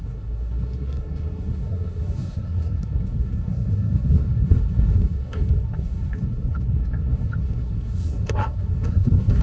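Hyundai Exter's 1.2-litre four-cylinder petrol engine and tyre noise heard from inside the cabin as the car pulls away and gathers speed in automatic Drive. A low steady rumble grows louder about half a second in, and a brief higher-pitched sound comes about eight and a half seconds in.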